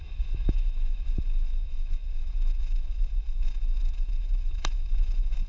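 Suzuki Jimny driving slowly over a rough dirt road, heard from inside the cabin: a steady low rumble with a few light knocks from bumps, and one sharp knock about five seconds in.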